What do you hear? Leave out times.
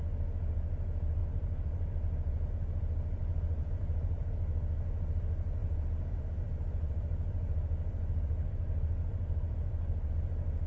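Engine of a stationary truck idling, heard from inside the cab as a steady low rumble.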